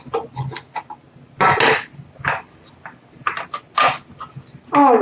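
Trading cards and a clear plastic card box being handled: scattered light clicks and taps, with a few brief louder swishes of cards sliding, the loudest about one and a half seconds in.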